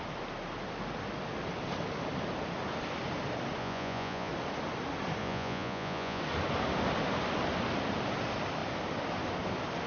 Sound of the waves
Zoom H2n MS +XY
Lyudao Township, Taitung County, Taiwan